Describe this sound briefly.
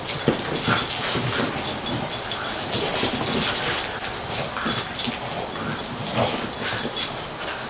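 A Boston Terrier and an English Bulldog playing rough together.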